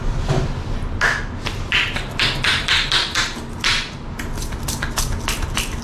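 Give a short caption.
Rapid percussive taps of a barber's palms, pressed together, striking the scalp in an Indian head massage.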